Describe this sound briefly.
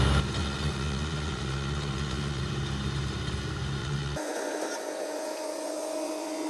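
Farm tractor's diesel engine running steadily while working a rotary tiller through soil.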